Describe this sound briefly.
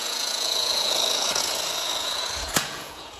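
Toy remote-control car's small electric motor and gears whirring with a steady high whine as it drives with its rear tyre rubbers removed, bare plastic wheels spinning on a hard stone floor.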